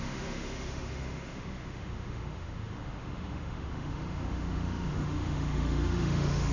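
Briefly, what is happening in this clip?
Street traffic.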